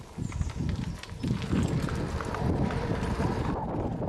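Wind buffeting the microphone of a camera on a moving bicycle: a loud, gusty low rumble with light ticks over it.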